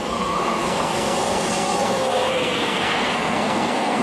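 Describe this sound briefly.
A freight train passing close by.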